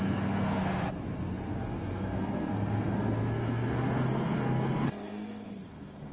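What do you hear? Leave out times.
Lifted pickup trucks' engines running as they cruise past in slow traffic. The sound changes abruptly a few times.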